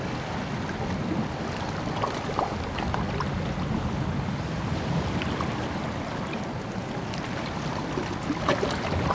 八代灣, Koto island - Tide and Wave
Hiding inside Rocks, Tide and Wave
Zoom H2n MS+XY
Lanyu Township, Taitung County, Taiwan, October 2014